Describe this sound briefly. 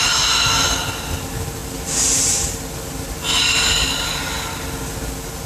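A woman breathing audibly while holding a yoga backbend.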